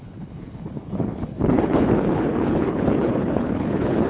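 Wind buffeting the microphone: a low, rushing noise that swells sharply into a loud gust about one and a half seconds in and stays loud.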